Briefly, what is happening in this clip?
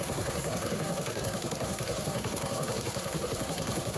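Small boat engine running steadily, pushing the boat at trolling speed.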